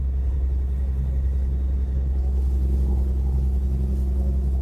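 Boat engine running under way with a steady, deep drone.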